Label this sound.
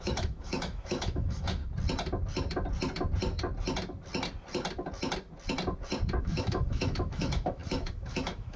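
ratchet wrench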